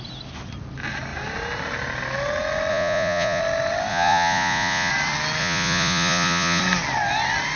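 Electric brushless motor and propeller of a Durafly Spitfire foam RC model, on its stock power system, spooling up about half a second in: a high steady whine with a propeller tone that climbs in steps as the throttle is opened. The pitch dips briefly near the end and picks straight back up.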